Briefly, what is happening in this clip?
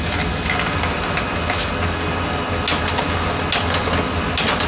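HP LaserJet P3015 laser printer running a print job: rollers whirring with rapid clicking and ticking as sheets feed through.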